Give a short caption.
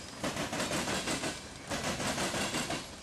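Steel wheels of loaded coal hopper cars clattering over a rail crossing diamond as a freight train passes.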